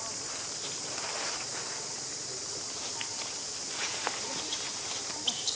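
Steady, high-pitched chorus of jungle insects, with scattered light clicks and rustles from young macaques climbing in the branches, a few sharper ones in the second half.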